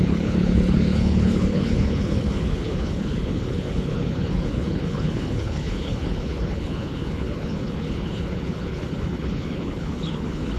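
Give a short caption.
Steady road traffic, mainly motorcycles and cars passing.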